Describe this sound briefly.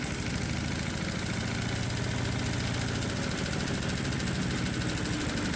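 Tecumseh single-cylinder engine on a Craftsman wood chipper running steadily after a carburettor cleaning, its speed hunting a little at low throttle.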